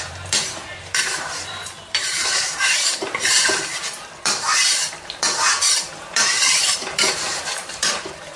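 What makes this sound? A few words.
spoon stirring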